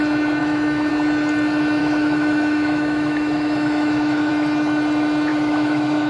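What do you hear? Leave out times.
HoMedics foot spa running its bubble jets: the motor hums steadily at one low pitch, with water bubbling and churning in the basin.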